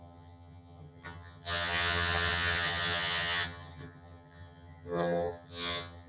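Cordless electric screwdriver running for about two seconds, driving a screw into the 2.5-inch hard drive's mounting caddy. A short voice sound follows about five seconds in.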